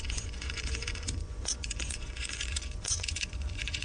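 Small screws being turned out of a metal panel with a hand screwdriver, giving light scratchy ticking. Two sharp clicks come about a second and a half apart, a little before the middle and again past it.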